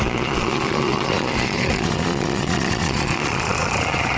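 Two-stroke KTM enduro bike's engine idling steadily while the bike lies on its side.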